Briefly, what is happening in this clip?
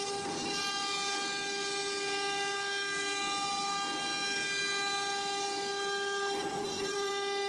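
CNC router spindle running at high speed with a steady high-pitched whine while its bit routes a raised-panel groove into a cabinet door board.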